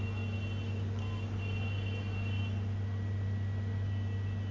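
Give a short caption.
Street traffic: a steady low engine hum.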